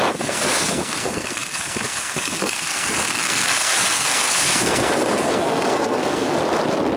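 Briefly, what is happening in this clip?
Wind buffeting the microphone of a handheld camcorder while skiing downhill, mixed with the hiss of skis on packed snow.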